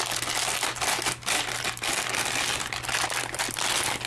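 Clear plastic bag crinkling and rustling in an irregular run of crackles as hands work a small handheld recorder out of it.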